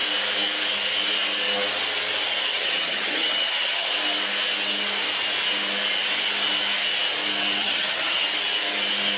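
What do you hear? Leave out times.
Festool Rotex RO 150 sander running steadily in fine-sanding mode with a 120-grit disc, its pad worked over plaster patches on plasterboard, with a constant high whine. The Festool CT 36 dust extractor runs with it, drawing through the hose.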